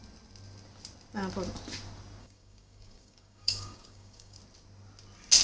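Mostly quiet room tone, with a short stretch of faint speech about one and a half seconds in and two brief clicks, one near the middle and one near the end.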